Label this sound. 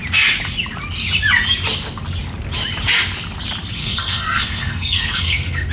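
birds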